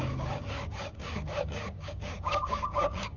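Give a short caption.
An angle grinder with a foam sanding pad runs steadily against a wooden axe handle, a continuous even hiss.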